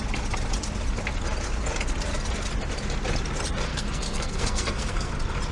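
Outdoor ambience: a steady low rumble with scattered light clicks and taps.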